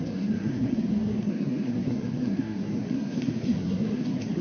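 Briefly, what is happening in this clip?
Steady cabin noise inside an Airbus A340-300 airliner in flight: an even low rumble of airflow and its four CFM56 turbofan engines.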